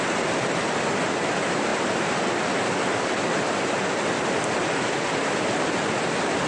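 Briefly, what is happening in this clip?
McKenzie River rushing over shallow rocky rapids: a steady, even rush of water.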